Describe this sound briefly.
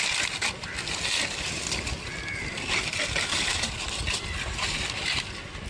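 Dry palm leaves rustling and crackling as they are handled and pushed into a small fire that is catching.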